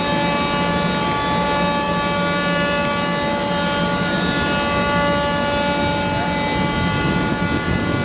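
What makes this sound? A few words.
ship horn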